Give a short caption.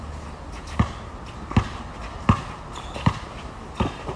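A basketball being dribbled on a hard court.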